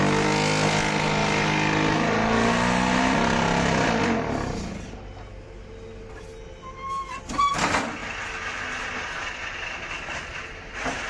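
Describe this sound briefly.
QTY9-18 hydraulic concrete block making machine running through its cycle. A steady pump hum runs under repeated metal clanks and knocks.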